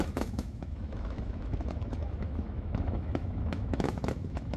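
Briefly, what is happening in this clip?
Aerial fireworks display: a continuous low rumble of bursting shells, dense with sharp cracks.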